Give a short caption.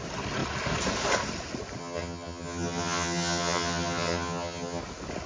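Ocean surf breaking and washing up a beach.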